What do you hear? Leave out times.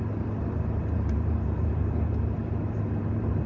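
Airbus A320 cabin noise in flight.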